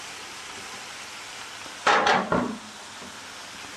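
Beef pieces frying in spiced oil in an aluminium wok, a steady sizzle. About two seconds in, a metal spatula scrapes and stirs through the meat in two quick, louder strokes.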